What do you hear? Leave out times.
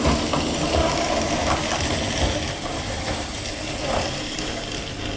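A split-chassis Mainline J72 OO gauge model locomotive running slowly on the track, its small motor whirring with a steady rushing hiss and a few faint clicks from the wheels on the rails.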